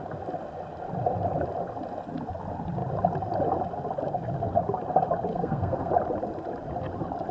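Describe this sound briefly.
Muffled underwater gurgling and bubbling of air, swelling and easing in repeated surges, as heard by an action camera submerged in the sea.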